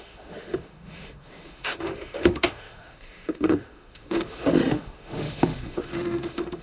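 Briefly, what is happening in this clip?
Steel pry bars clinking and knocking against wooden deck joists and nails: irregular sharp metallic clinks mixed with duller wooden knocks as old decking is pried apart.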